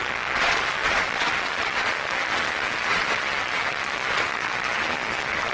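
A large audience applauding, a dense even clapping that begins to die down near the end.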